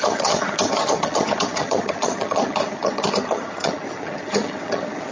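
Quick, irregular light clicks and taps of a short steel bridge tube and its jig being handled and seated in a milling-machine vise. The clicks come several a second and thin out near the end.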